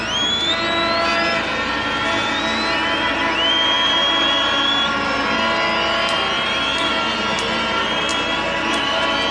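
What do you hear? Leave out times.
A crowd's background din with many short rising whistles scattered throughout, over a dense mesh of steady tones.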